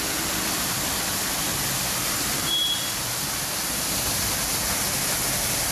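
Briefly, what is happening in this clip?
Steady hiss of heavy rain pouring down.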